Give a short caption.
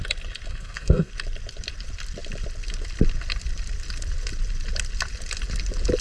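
Underwater sound of a diver swimming over a coral reef.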